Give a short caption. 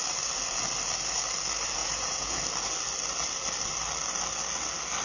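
Flux-core (gasless) wire-feed welding arc from a Gladiator IMET 7160/120 inverter, running 1 mm E71T-GS wire on 18-gauge steel tube, crackling and hissing steadily.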